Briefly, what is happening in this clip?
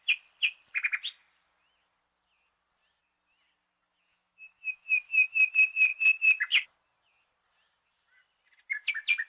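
Looped recording of bird chirping: short runs of rapid, high chirps in three phrases with silence between.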